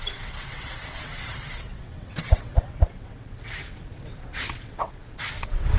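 Roasted peanuts and hot salt being shaken in a metal scoop over a large iron wok: short rattling, hissing bursts as the salt sifts back into the pan, the loudest near the end. About halfway through there are three sharp knocks of the scoop against the wok.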